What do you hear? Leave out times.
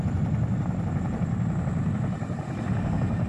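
Boeing CH-47 Chinook tandem-rotor helicopters running loud and steady: heavy rotor chop with the high whine of the turbine engines.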